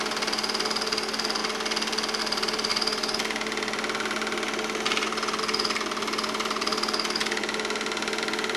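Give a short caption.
Film projector running: a steady motor hum with a fast mechanical clatter from the film advance.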